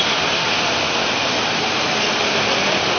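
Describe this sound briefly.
Steady roadside traffic noise with engines running and idling.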